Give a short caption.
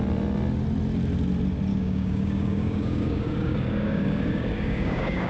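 Kawasaki Z300 parallel-twin engine running at low speed.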